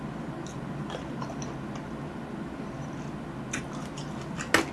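A person chewing fresh cherries close to the microphone: scattered faint mouth clicks as the fruit is bitten and chewed, with one sharper click near the end.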